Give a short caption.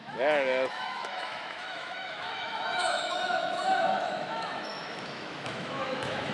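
A girls' basketball game on a hardwood court: the ball bouncing and players' voices calling out, echoing in a large gymnasium.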